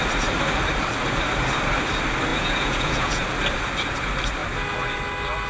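Steady road noise inside a moving car's cabin: tyre and engine rumble with wind, easing slightly near the end.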